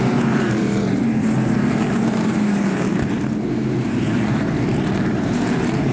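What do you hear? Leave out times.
Several ARCA stock cars' V8 engines running hard at racing speed, loud and unbroken. Their pitch rises and falls in overlapping waves as the cars come past and go round.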